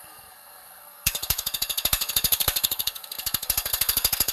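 Scraper cutting an out-of-round wooden blank spinning on a wood lathe: the lathe runs quietly at first, then about a second in the tool meets the wood and sets up a rapid, even knocking, about ten knocks a second, as it strikes the high spots of the not-yet-round blank.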